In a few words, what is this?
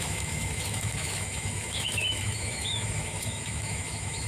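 bird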